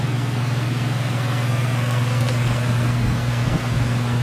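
Steady low mechanical hum with an even hiss of moving air, like a ventilation fan running, and a brief low thump about three and a half seconds in.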